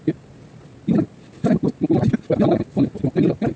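A person's voice talking in short, quick syllable bursts, the words not made out, with a brief pause about half a second in.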